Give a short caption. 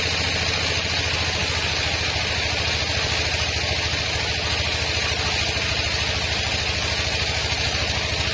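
Band sawmill's drive engine running steadily with an even, unchanging low drone, the saw turning with no cut under way.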